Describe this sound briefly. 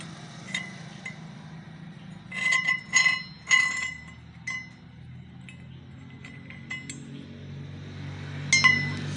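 Steel bolt and nut clinking and ringing against a rebar wrench jig and a metal plate as the bolt is worked loose and set down.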